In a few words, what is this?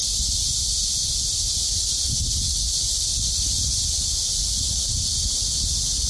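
cicada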